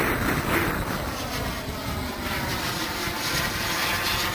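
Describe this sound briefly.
Twin model gas-turbine engines of a scratch-built de Havilland DH110 scale jet, a steady jet rush as the model flies past.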